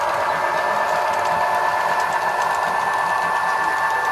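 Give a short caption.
A model freight train running on layout track: a steady small-motor whine from the model locomotives, with the wheels rattling over the rails.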